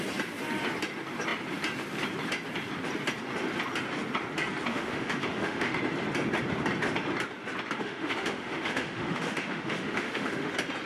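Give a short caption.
A steam locomotive hauling a goods train of tank wagons passes, with steam hiss. The wagons' wheels clatter rhythmically over the rail joints.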